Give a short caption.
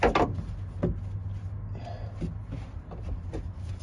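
Hand scraper rasping at crusted grime and old coating on the bare steel inner rear wheel arch of a 1972 Toyota Celica, in irregular strokes. Several sharp knocks against the metal stand out.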